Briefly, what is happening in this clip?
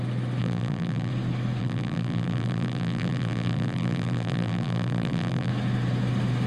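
Case International 1680 Axial-Flow combine harvesting soybeans: a steady, deep diesel engine drone under a broad mechanical rush, growing gradually louder as the machine comes closer.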